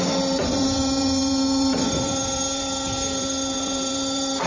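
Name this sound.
milling machine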